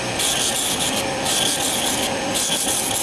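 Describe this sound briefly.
CNC router spindle running with a steady whine while its bit mills a clear acrylic sheet.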